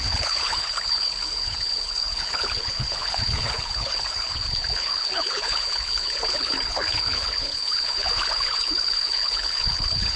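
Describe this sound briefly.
Shallow stream water flowing and splashing as someone wades through it and rummages with a hand under the surface, with repeated low sloshes and thumps. A steady high-pitched tone sounds throughout.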